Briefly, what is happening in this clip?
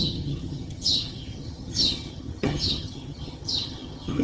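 A knife cutting raw chicken breast into cubes on a wooden chopping board, with several sharp knocks as the blade meets the wood.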